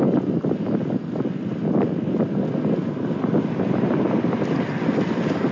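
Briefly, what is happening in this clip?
Wind buffeting a phone's microphone while cycling along a road.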